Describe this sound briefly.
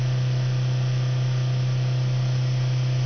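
GAC GS4 petrol engine held at a steady fast idle of about 4000 rpm in Park, a constant drone, revved to bring it up to temperature while it is checked for overheating.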